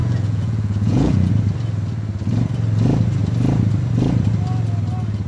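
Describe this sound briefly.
A four-wheeler's (ATV's) engine running with a steady low drone, rising and falling a little with the throttle, with a few clunks, while the quad sits stuck in a mud rut.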